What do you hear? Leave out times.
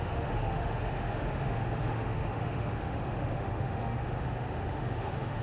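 Steady city street traffic heard while riding along a road: a continuous low rumble of engines and tyres.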